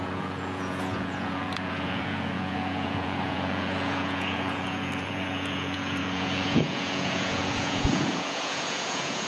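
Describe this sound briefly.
ATR twin-turboprop airliner's engines and propellers droning steadily with a high whine on approach.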